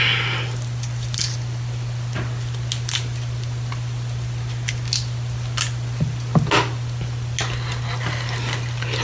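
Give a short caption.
Close-up eating sounds: boiled seafood being picked apart by hand, with scattered small clicks, crackles and chewing over a steady low hum.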